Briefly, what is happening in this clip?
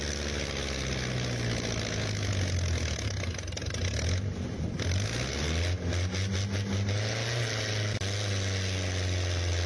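Engine running loudly and steady, revving up and down several times.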